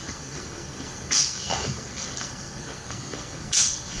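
Biting kernels off an ear of corn on the cob: two sharp bites, about a second in and again near the end.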